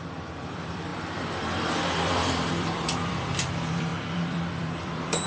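Steady hum of vehicle traffic going by, swelling a little about one and a half seconds in, with three short, sharp metallic clicks in the second half as the motorcycle rear shock and its coil spring are handled.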